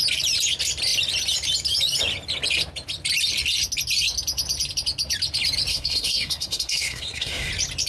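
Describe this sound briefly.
A flock of lovebirds chattering: dense, unbroken high-pitched chirping and twittering from many birds at once.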